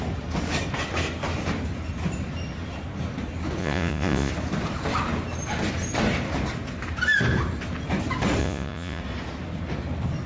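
Boxing sparring: gloved punches thudding and feet shuffling on the ring mat, irregular knocks over a low background hum, the loudest knock about two-thirds of the way through.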